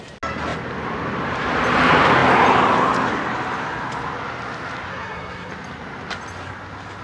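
A passing road vehicle: a broad rush that swells to its loudest about one and a half seconds in, then slowly fades away.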